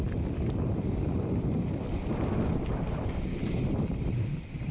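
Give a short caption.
Mountain bike descending a dirt trail at speed: wind buffeting the action camera's microphone over the rumble of the tyres on dirt and gravel.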